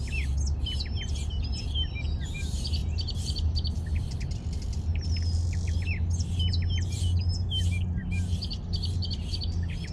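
Many small birds chirping, with quick downward-sliding notes, over a steady low hum and short repeated bursts of high hiss.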